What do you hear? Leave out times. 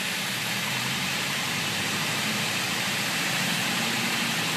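Piper Warrior's four-cylinder piston engine and propeller droning steadily, heard inside the cabin on final approach.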